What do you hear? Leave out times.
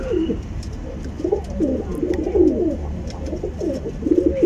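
Domestic pigeons cooing in a loft, several birds giving repeated overlapping coos.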